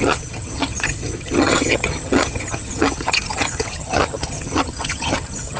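Close-up eating sounds of spicy chicken feet salad: irregular wet, crunchy chewing and smacking, with a spoon scooping sauce from an enamel bowl.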